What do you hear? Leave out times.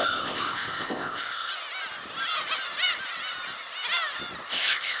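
A large flock of black-tailed gulls calling overhead: a dense chorus of many overlapping cat-like mewing calls, each a short arched note, with no let-up.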